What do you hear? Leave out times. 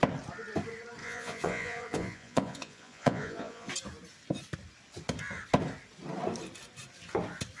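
Heavy cleaver chopping fish on a wooden block.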